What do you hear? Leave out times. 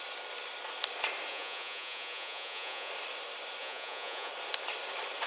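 Jasic TIG welder's arc hissing steadily as a run of weld is laid onto a steel steering-joint stub, with a few light clicks.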